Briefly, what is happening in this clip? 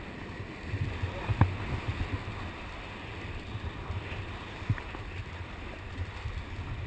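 Rushing whitewater heard from inside a big rapid while running it in a kayak, with waves washing over the boat.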